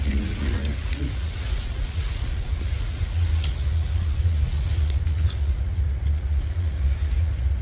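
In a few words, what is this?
wind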